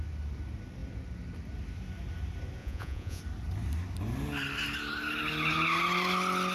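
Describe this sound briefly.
A small pickup truck's engine revs up and holds high while its rear tyres squeal in a sustained skid as it spins donuts.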